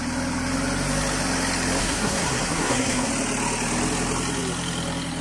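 Mahindra jeep engine running steadily at low revs as the jeep crawls close past over a muddy dirt track.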